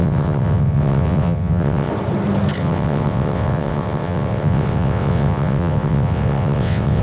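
A boat motor running steadily at low speed, a continuous low hum with water and air hiss over it.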